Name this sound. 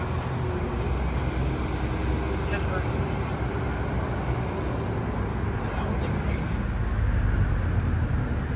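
traffic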